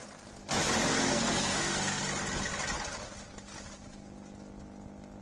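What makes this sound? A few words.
shredder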